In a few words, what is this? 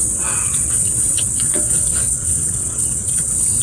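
insects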